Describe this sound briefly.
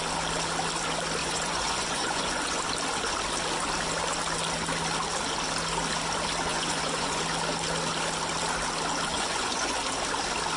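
Small, shallow creek trickling and burbling over rocks, a steady running-water sound that does not change.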